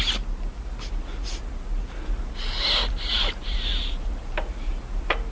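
A man snorting a line of powder up his nose: one long hard sniff at the start, then three shorter sniffs about two and a half seconds in. A couple of light clicks follow near the end.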